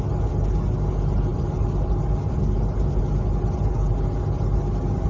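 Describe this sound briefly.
Steady low rumble with a faint even hum, unchanging throughout.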